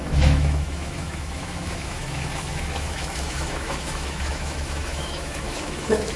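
Water streaming from a hose into an overflowing bucket of foam, splashing steadily, as dirty water and sediment are flushed out of a water tank. A low bump about half a second in and a sharp knock near the end.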